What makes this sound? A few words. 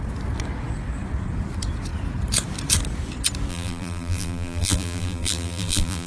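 small metal parts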